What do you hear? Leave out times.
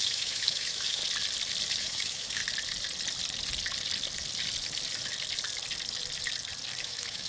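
Chicken deep-frying in hot oil: a steady sizzle with fine crackling.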